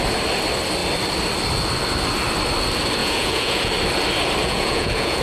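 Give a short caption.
Steady distant rumble of a Boeing C-17A Globemaster III's four Pratt & Whitney F117 turbofans as it comes in on final approach.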